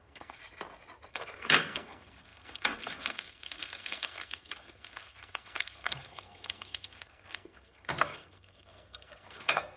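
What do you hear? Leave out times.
Stainless-steel foil tool wrap being torn open with pliers on a steel bench plate, with crinkling and tearing foil and pliers clinking against the steel.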